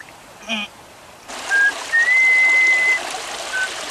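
A man whistling idly, a few short notes and longer held ones, over a shallow stream running steadily, which comes in about one and a half seconds in.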